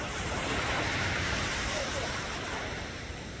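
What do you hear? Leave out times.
Small sea waves breaking and washing up a sandy beach.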